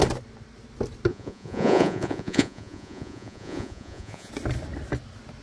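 Handling noise: a diagnostic tablet and its hard plastic carrying case being shifted, with a series of clicks and knocks and a short rustle about one and a half seconds in.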